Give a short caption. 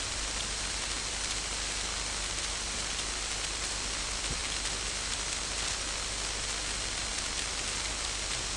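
Steady, even hiss of recording background noise with a low hum underneath and a few faint knocks, the sound of a desk microphone left open with nothing happening.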